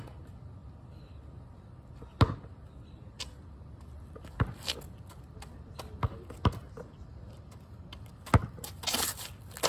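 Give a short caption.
A basketball bouncing on a rough paved driveway.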